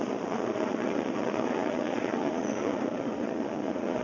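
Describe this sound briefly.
Double-stack intermodal freight train's container cars rolling past: a steady rumble and rattle of steel wheels on the rails.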